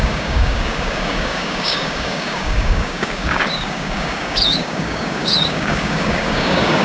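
Outdoor coastal ambience: a steady hiss of wind with a low buffeting rumble on the microphone, and a handful of short, high bird chirps through the middle.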